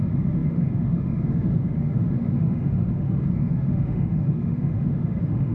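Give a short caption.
Steady low rumble of a Boeing 777-300ER's cabin in cruise: engine and airflow noise.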